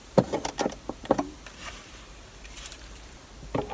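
Black plastic parts of a phone car mount clicking and knocking together as they are handled and fitted, in a few quick clusters about half a second to a second in and again near the end.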